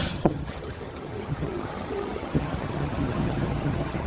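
Over-and-under shotgun fired once: a sharp, loud report with a short ringing tail, then a fainter sharp crack about half a second later.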